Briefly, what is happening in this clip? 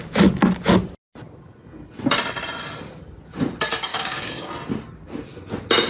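Hands pressing and squeezing slime, giving rapid runs of wet clicks and pops.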